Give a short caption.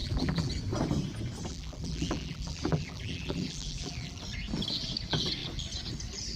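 Footsteps knocking on loose, weathered wooden boardwalk planks, with birds chirping.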